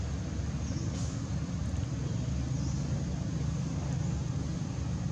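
Steady low rumble of motor-vehicle noise, with a couple of faint short high chirps about a half and two and a half seconds in.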